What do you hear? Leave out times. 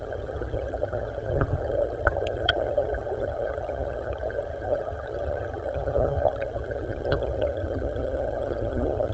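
River water heard underwater by a submerged camera: a steady, muffled rumble and gurgle of the current, with scattered small clicks.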